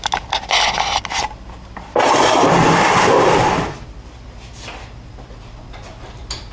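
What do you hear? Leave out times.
Hydraulic pump worked by its lever to pressurise a ram that is pushing a welded frame back into square.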